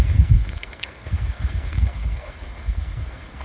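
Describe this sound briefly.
A horse stepping sideways over a ground pole on an arena's sandy dirt, with soft, muffled hoof steps.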